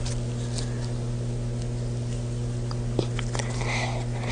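Felt-tip marker scratching and dabbing on paper, with a few light taps, over a steady low hum; the scribbling gets louder about four seconds in.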